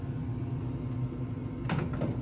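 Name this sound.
hum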